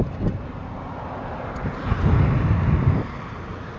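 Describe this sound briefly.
Wind buffeting the bare microphone of an action camera on a moving e-bike, over tyre and road noise, with scattered knocks.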